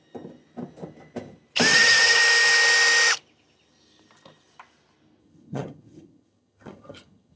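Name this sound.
power drill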